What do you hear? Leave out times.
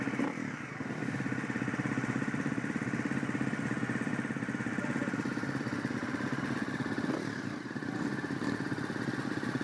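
Several motocross bike engines running together, idling with the revs rising and falling as riders pull away.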